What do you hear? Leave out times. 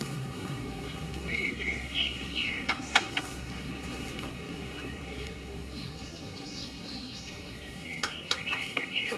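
Birds calling in the background, chicken-like clucks and short chirps in several bouts.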